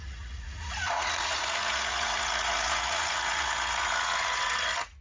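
Makita 18V cordless impact driver, the oldest model in the test, hammering a screw into hardwood in one continuous run of about four seconds, starting about a second in and stopping abruptly. It drives the screw in easily without bogging down.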